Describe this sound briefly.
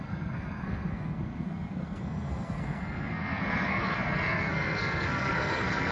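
Jet airliners on final approach, landing gear down, passing low overhead.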